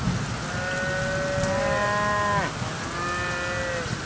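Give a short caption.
Steady heavy rain with thunder.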